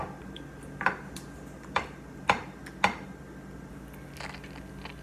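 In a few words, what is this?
clicks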